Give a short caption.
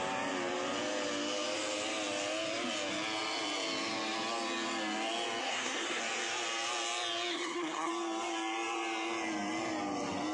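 Racing boats with 30 hp three-cylinder outboard motors running flat out, a loud, steady engine whine with several overlapping pitches that waver slightly.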